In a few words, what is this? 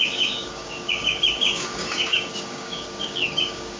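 bird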